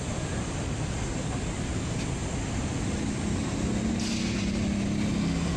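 City street traffic noise, with a vehicle engine passing in the middle: its hum rises, peaks and falls slightly in pitch as it goes by.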